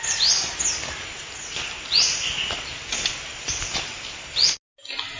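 A few short, high bird chirps, spaced a second or two apart, over faint outdoor background noise. The sound drops out completely for a moment near the end.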